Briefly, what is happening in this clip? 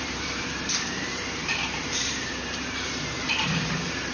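HIPS plastic sheet extrusion line running: a steady machine hum with a constant high whine, broken by short hisses, faint rising-and-falling tones and a few sharp clacks.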